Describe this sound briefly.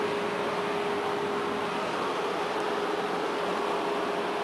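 Steady electric hum of a standing tram, with a constant mid-pitched whine.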